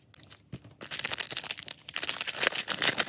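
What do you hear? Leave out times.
A few light clicks of cards being handled.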